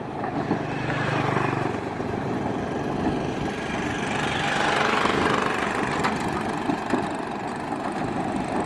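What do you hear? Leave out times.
Diesel engine of a Dresser motor grader running steadily under load.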